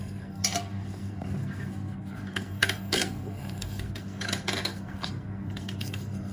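Light clicks and clinks of small hard objects come in a few short clusters over a steady low hum.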